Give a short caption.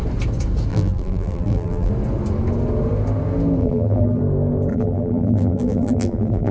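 A Pro Mod 1967 Mustang's race engine running at low speed, heard loud from inside the open cockpit.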